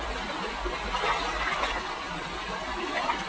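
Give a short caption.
Shallow stream water running.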